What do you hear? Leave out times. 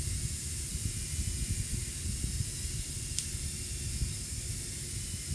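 Air hissing out through a small puncture in a vinyl inflatable crocodile as it deflates.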